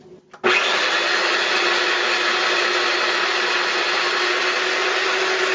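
Ninja Precision Processor's motor base starting about half a second in and running steadily with an even whir and a constant hum, driving the auto-spiralizer's fettuccine blade disc through a peeled butternut squash.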